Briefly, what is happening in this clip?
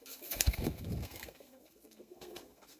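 Domestic pigeons cooing, a low, steady cooing murmur throughout.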